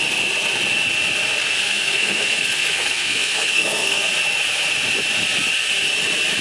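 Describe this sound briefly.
DeWalt radial arm saw running at full speed with no wood being cut: a steady motor and blade sound with a high, constant whine.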